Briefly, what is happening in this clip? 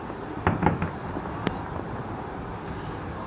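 Aerial fireworks going off: scattered sharp bangs and pops.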